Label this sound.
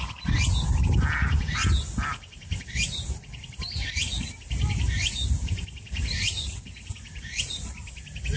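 bird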